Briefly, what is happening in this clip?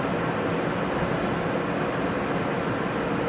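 Steady din of heavy machinery running on a drilling rig's drill floor: a dense hum of several steady tones over constant noise.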